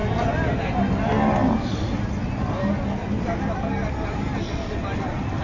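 Cattle mooing: one low, steady moo lasting about a second, heard over the crowd noise of a livestock market.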